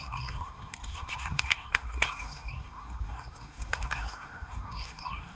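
A knife cutting through a clump of thin green stalks at their base while the leaves rustle in the hand: an irregular run of sharp snips and clicks with leafy swishing.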